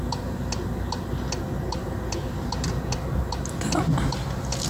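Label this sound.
turn signal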